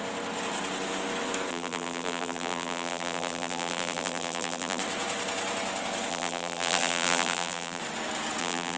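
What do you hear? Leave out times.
Grass chopper driven by an Ossel GX160 5.5 hp single-cylinder four-stroke petrol engine, running steadily at speed while its blades shred grass.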